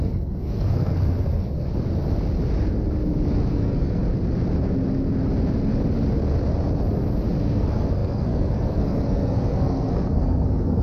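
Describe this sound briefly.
Racing snowmobile's engine running at speed under heavy wind buffeting the microphone.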